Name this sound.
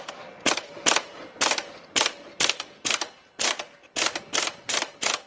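impact wrench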